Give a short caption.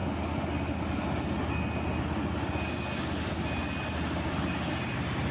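LeTourneau L-1850 wheel loader's diesel engine running loud and steady, with most of its sound deep and low, as it holds a loaded bucket up over a haul truck.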